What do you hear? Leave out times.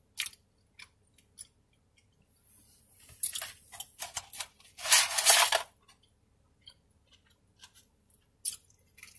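Soft wet chewing clicks.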